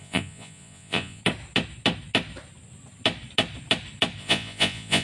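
Hammering on wood: quick, even blows about three a second, with a short break about halfway through before they resume.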